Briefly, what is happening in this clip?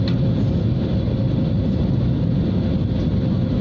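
Airliner cabin noise during descent: the steady low rumble of airflow and jet engines heard from inside the cabin, with a faint steady hum riding on it.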